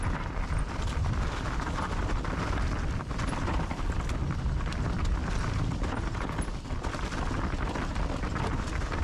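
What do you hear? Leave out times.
A mountain bike riding down a dirt trail: steady wind rush on the microphone over the noise of the tyres, with frequent knocks and rattles from the bike jolting over roots and bumps.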